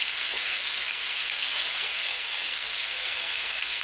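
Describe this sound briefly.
Sliced onions, bell peppers and scallions sizzling steadily in hot oil in a skillet as they cook down.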